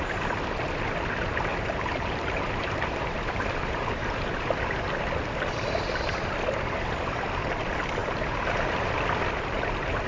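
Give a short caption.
Water fountain splashing and trickling steadily into its basin.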